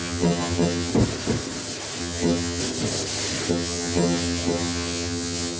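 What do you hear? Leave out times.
A whiteboard being wiped clean by hand.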